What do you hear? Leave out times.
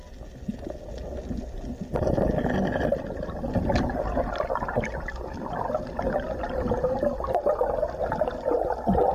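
Muffled underwater sound of water swishing and gurgling.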